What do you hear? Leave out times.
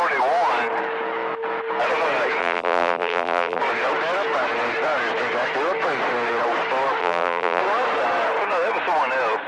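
CB radio receiver audio on channel 28: garbled, hard-to-make-out voices of distant stations coming through a hiss of static, with steady whistle tones over them.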